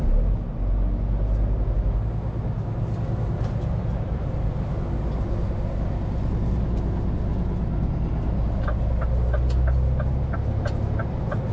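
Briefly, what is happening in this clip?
Scania P410 truck's diesel engine running under way, a steady low drone with road noise, heard from inside the cab.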